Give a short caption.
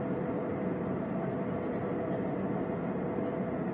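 Cabin noise of a jet airliner in cruise: the turbofan engines and the airflow over the fuselage make a steady, even rush with a few constant hum tones on top.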